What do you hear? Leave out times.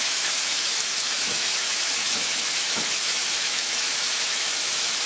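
Chicken pieces sizzling in a frying pan: a steady frying hiss, with a few brief knocks along the way.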